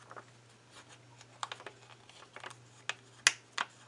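A run of short, sharp clicks and taps from handling paper sticker sheets and planner pages, sparse at first and then louder and closer together over the last couple of seconds, over a faint steady low hum.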